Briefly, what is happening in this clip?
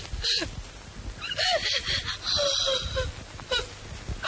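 A woman crying, sobbing and wailing in repeated bursts.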